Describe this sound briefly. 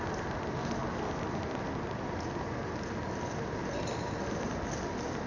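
Steady background noise of a busy indoor space, an even rumble and hiss without distinct voices, with a few faint clicks.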